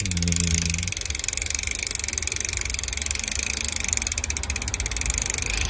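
Bicycle rear freehub ticking rapidly and steadily as the chain is run backwards, the pawls clicking over the ratchet while the cranks are backpedalled.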